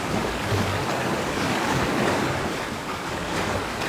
Soundscapes > Nature
Constant Medium Waves And Subtle Birds
Recorded with Zoom H6 XY-Microphone. Location: Agistri / Greece. next to the shore
bird, chirping, field-recording, nature, ocean, sea, water, waves